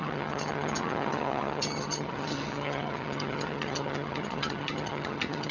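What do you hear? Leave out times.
Truck engine idling steadily.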